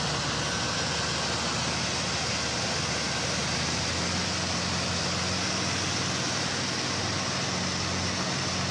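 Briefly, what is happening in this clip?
Tractor diesel engines running hard under heavy load while chained together to tow a Massey Ferguson 8450 bogged down in deep mud.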